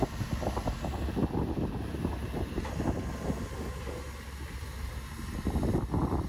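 Heavy construction machine's diesel engine running, with wind buffeting the microphone, swelling briefly about five and a half seconds in.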